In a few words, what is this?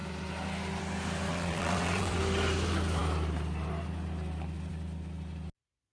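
jeep engine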